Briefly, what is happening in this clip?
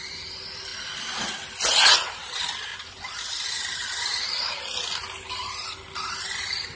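Small electric RC truck's motor and drivetrain whining up in pitch again and again as it accelerates, broken by a few louder, harsh bursts.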